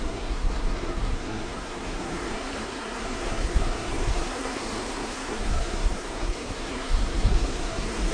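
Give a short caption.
Wind: a steady rushing hiss with irregular low rumbling gusts.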